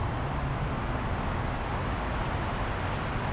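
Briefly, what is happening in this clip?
Steady outdoor background noise: a constant low rumble with a hiss over it.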